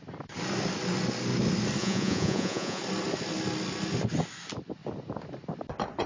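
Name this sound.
drill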